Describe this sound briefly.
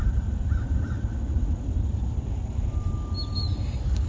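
Wind rumbling on the microphone.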